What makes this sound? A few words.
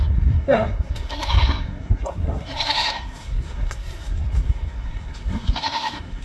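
goat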